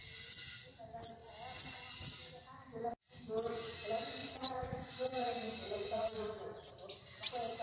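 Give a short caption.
Sunbirds calling.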